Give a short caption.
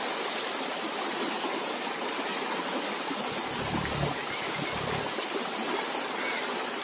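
River water rushing steadily past the bank.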